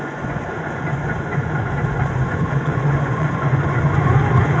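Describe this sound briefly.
1/10 scale RC crawler trucks' electric 540 motors and gear drives whining as they crawl through loose dirt, the pitch and level shifting with the throttle.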